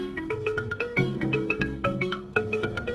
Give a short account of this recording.
Bamako - Mali, Déambulation matinale - ambiance